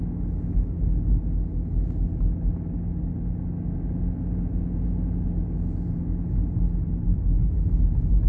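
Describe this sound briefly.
Car driving on a country road, heard inside the cabin: steady low engine and tyre rumble.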